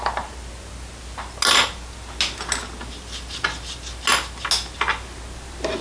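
A miniature's painting handle is set down on a wooden desk with a sharp clack, followed by a string of lighter taps and clicks of small painting tools.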